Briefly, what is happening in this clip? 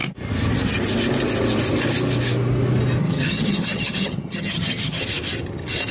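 Stick (arc) welding on steel angle iron: the electrode's arc crackles steadily in long runs with a low hum under parts of it, breaking off and restarting a few times.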